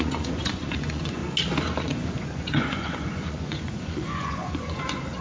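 Hands peeling seafood shells and picking through a glass baking dish: light crackling with two sharp clicks, about one and two and a half seconds in, the second the louder.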